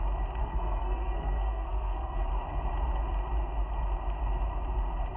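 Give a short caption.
Steady rush of wind and tyre noise from a bicycle being ridden, picked up by a camera mounted on the bike, with heavy low wind rumble on the microphone.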